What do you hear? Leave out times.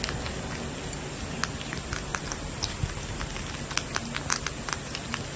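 Kitten chewing dry cat kibble: faint, irregular small crunches and clicks over a low room hum.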